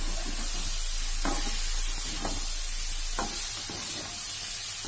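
Spiced chicken pieces with onion and tomato sizzling in a non-stick kadai over a medium flame while a spatula stirs them, scraping the pan about once a second. The chicken is being slow-fried in its spices (kosha).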